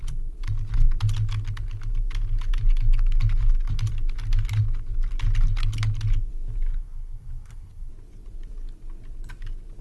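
Computer keyboard typing: a run of quick keystrokes for about seven seconds, thinning to a few scattered key clicks near the end.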